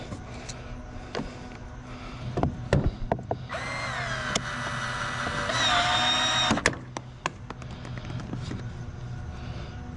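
A few knocks, then a cordless power tool's motor whines for about three seconds, its pitch stepping up partway through before it cuts off suddenly.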